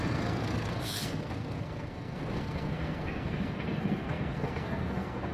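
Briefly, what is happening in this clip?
Alco RSD-39 diesel locomotive passing close by, its diesel engine and rumble growing louder as it comes alongside.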